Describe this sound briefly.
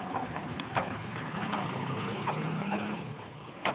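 Screwdriver and hands working on a microwave oven's sheet-metal rear cover: a few light metallic clicks and taps.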